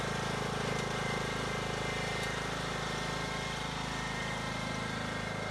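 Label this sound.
lawn mower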